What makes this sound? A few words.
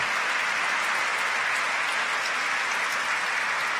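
crowd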